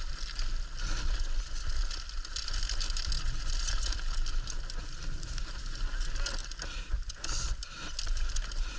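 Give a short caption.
Mountain bike riding fast downhill, heard from a GoPro on the rider: heavy wind rumble on the microphone, a steady hiss and frequent rattling clatter.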